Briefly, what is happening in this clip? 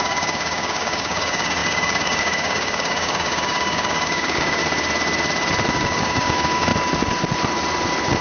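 Northrop Grumman X-47B's turbofan jet engine in a low pass.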